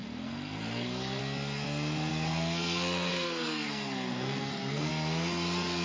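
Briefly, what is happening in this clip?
Hero Honda Passion's single-cylinder four-stroke engine revved hard while the motorcycle stands still.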